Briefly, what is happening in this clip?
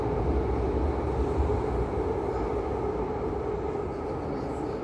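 Interior running noise of a Madrid Metro 9400-series train under way: a steady rumble with a low hum.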